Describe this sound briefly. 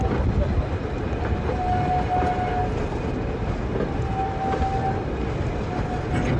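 A passenger train's carriages running over the track, heard from aboard.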